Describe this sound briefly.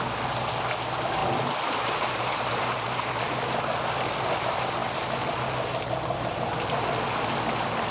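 4x4 truck engine running at low trail speed.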